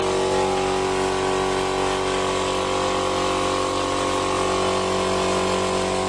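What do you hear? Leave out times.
AG 2 HP piston air compressor with a 24-litre tank running, its motor and pump giving a loud, steady hum.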